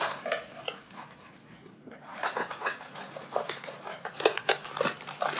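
Several cats eating dry kibble from metal bowls: a quick, irregular run of crunches and clicks that gets busier about one and a half seconds in.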